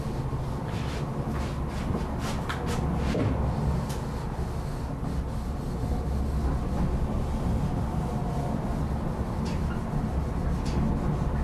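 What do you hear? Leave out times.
Whiteboard eraser rubbing across the board as writing is wiped off.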